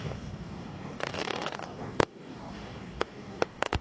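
Aerial firework shells bursting overhead: a crackling hiss about a second in, one loud bang just after two seconds, then several sharp reports in quick succession near the end.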